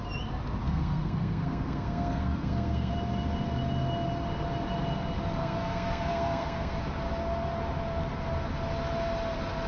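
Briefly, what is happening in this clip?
City street traffic.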